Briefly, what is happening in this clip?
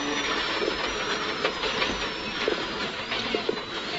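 Subaru Impreza rally car's turbocharged flat-four engine running at speed, heard from inside the cabin, its pitch shifting up and down as the car drives the stage.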